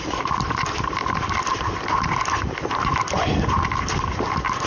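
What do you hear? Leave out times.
Wind rushing and buffeting over the microphone of a paraglider flying a few metres above a field, with a steady high hum running underneath.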